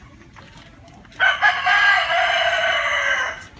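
A rooster crowing once: a single long call of about two seconds that starts about a second in and drops slightly in pitch as it ends.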